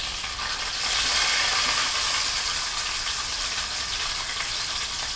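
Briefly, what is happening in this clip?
Leftover oil in a frying pan, just used to fry tilapia, sizzling with the burner off, with occasional crackles.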